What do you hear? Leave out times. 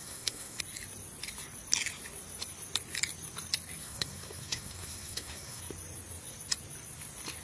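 Close-up crunching and chewing of a small, firm green fruit.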